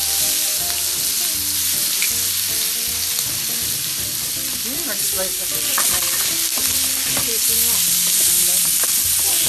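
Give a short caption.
Meat sizzling steadily on the hot steel sear plate of a wood-fired fire pit, with a few sharp clicks now and then.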